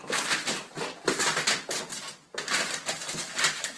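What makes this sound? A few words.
newspaper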